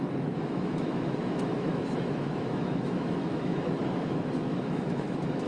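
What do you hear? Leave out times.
Steady cabin noise on a Boeing 767 flight deck during the descent: airflow and engine noise heard as an even, unbroken rumble.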